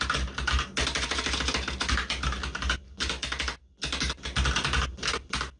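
Fast typing on a computer keyboard, a rapid patter of key clicks in runs that break off briefly about three and four seconds in.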